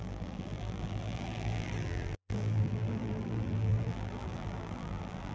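Steady street traffic noise from cars on the road alongside. The sound cuts out completely for a moment just under two and a half seconds in, then a louder low engine hum rises for about a second and a half before the steady traffic sound returns.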